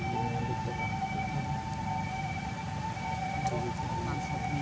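Steady, high-pitched drone of insects holding two close notes without a break, over a low rumble.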